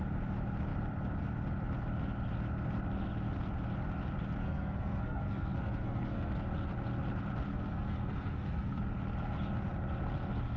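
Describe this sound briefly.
Ducati Panigale 899's Superquadro L-twin engine running steadily under way.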